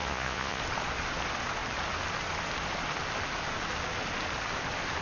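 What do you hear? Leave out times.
Busy city street ambience: a steady, dense hiss.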